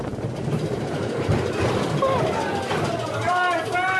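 Amusement park ride running, a steady noise, with brief vocal sounds over it in the second half.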